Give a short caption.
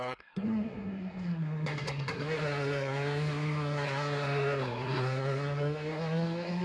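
Rally car engine running hard and loud up a hillclimb course, its pitch falling and rising in long sweeps as the car slows and accelerates.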